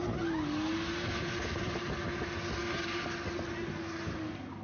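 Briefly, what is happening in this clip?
Drift car's engine revving hard, its pitch climbing and dropping again and again as the throttle is worked, with tyres squealing as the car slides sideways through the corners.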